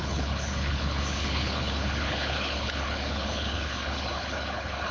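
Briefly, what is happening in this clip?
Diesel-hauled passenger train passing at speed.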